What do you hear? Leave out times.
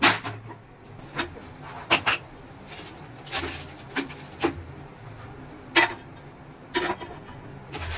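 Knocks and clatter of a plastic induction-cooker body frame being handled on a workbench.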